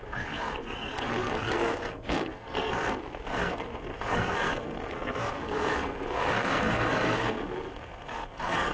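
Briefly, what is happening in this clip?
Onboard sound of a radio-controlled off-road car racing on a dirt track. The drivetrain whines up and down with the throttle, under constant rattling and sharp knocks from the chassis over bumps and jumps.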